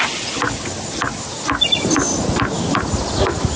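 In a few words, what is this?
knife chopping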